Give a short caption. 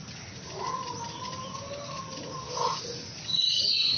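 Infant macaque crying.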